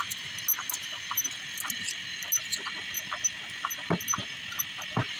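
A steady high-pitched insect drone with scattered light clicks, and two louder knocks about a second apart near the end.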